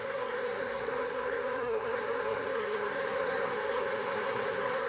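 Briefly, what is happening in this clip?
FPV drone's electric motors and propellers, heard from its onboard camera, making a steady buzzing whine.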